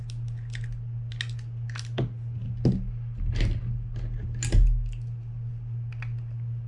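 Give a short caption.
Scattered small clicks and taps of a screwdriver and small metal parts being handled as a Penn Spinfisher 550SSG spinning reel is taken apart by hand, over a steady low hum.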